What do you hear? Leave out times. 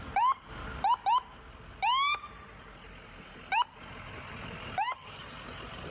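Ambulance siren.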